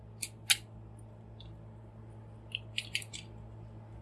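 Hard plastic parts of a transforming robot figure clicking as a wing section is folded by hand: two sharp clicks about half a second in, then a quick run of small clicks around three seconds in.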